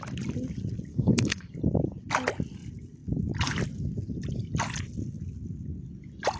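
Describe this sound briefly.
A hand sloshing through shallow water and groping in the muddy bottom, with about six short splashes over a steady low rumble.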